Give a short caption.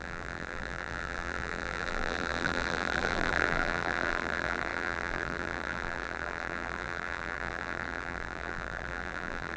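Rushing whitewater heard from a kayak on a concrete whitewater course.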